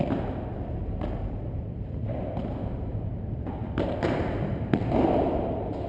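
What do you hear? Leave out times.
Padel ball being struck back and forth in a rally.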